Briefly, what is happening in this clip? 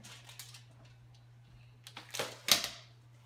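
Scattered knocks and clatter of a baking sheet being slid onto an oven rack and the oven door shutting.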